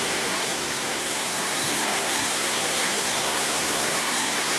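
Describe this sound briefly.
Trümmelbach Falls, glacial meltwater plunging through a gorge inside the rock, making a steady, dense rush of falling water and spray.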